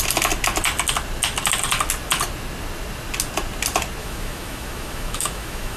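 Typing on a computer keyboard: a quick run of keystrokes for the first two and a half seconds or so, then a few scattered single keystrokes.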